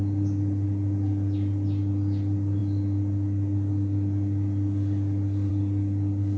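Steady low electrical hum at a constant pitch, with a few faint crinkles of aluminium foil being rolled by hand about one and a half seconds in.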